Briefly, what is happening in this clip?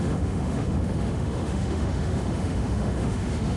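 Steady rumble of a moving vehicle with wind buffeting the microphone as it travels along a road.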